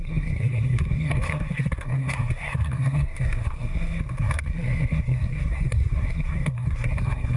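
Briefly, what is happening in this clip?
Mountain bike rolling over a dirt and gravel trail, heard through a camera mounted on the bike: a steady rumble from the knobby tyres with frequent rattles and knocks from the bike over bumps.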